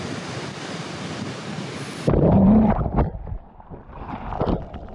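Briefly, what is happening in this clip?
Ocean surf and rushing water close to the microphone.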